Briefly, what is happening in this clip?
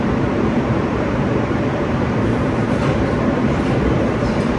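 New York City subway train running along the track, heard from inside the car: a steady rumble and hiss.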